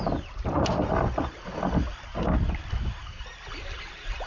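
Sounds of a kayak on the water: irregular splashes and knocks against the plastic hull, with a sharp click a little over half a second in.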